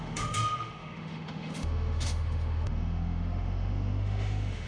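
Dodge 4x4 pickup's engine idling, with metal chain clinking and rattling near the start. About two seconds in, the engine sound grows louder and deeper, and it stays steady from there.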